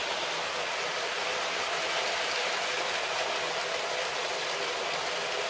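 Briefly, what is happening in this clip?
Long motorized LEGO City 60197 passenger train running on plastic track: a steady rolling rattle of many plastic wheels on the rails, with the hum of its electric motors.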